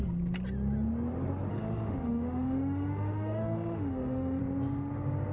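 Nissan GT-R's twin-turbo V6 accelerating hard after a launch, heard from inside the cabin with the Armytrix exhaust's valves closed. The engine note climbs and drops at quick upshifts, three of them about two seconds apart.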